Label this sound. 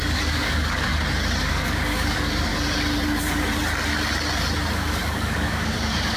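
car engine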